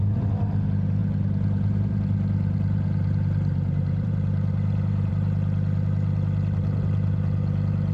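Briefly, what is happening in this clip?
A car engine idling steadily.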